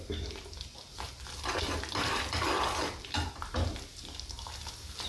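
Steel ladle stirring and scraping through thick masala gravy in a pan, a few faint scrapes and clinks with quiet gaps between them.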